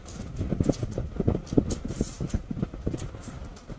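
Close-miked chewing and mouth sounds of a person eating a mouthful of chicken biryani: soft, irregular smacks and clicks, several a second, faint overall.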